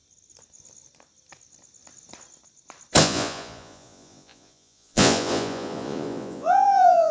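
Two firecrackers go off about two seconds apart, each a sharp loud bang followed by a crackling tail as the sparks burst, after faint small pops. Near the end a long high cry rises and falls, with a second one overlapping it.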